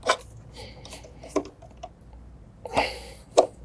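Scattered light clicks and taps of a screwdriver tightening the hose clamps on a car's air intake duct, with a brief rustle about three seconds in.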